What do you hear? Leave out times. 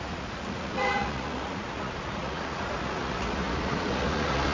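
Steady city street traffic noise.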